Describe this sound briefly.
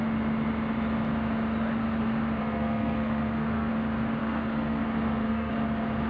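Diesel engine of a tracked excavator running at a steady speed: a loud, even drone at one held pitch over a low, regular throb.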